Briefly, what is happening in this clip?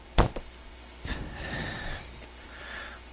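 Three sharp strikes landing on a handheld striking pad made from an old chair cushion.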